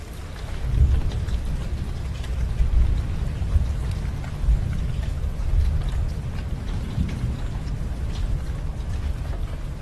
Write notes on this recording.
daybreak around 5 AM on World Listening Day 2014, Roland R-9, electret stereo omnis, out an upstairs window onto back gardens in S London